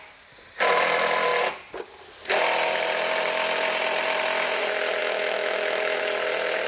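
Cordless drill driving a self-tapping screw into a very thick metal trailer frame rail, the motor whining under load. A short run about half a second in, then a long steady run from about two seconds in.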